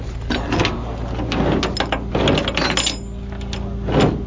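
Metal tow chain clinking and rattling in gloved hands as it is worked and hooked under a car, in a run of short irregular clanks, the loudest a little past four seconds in. Under it runs a steady low hum.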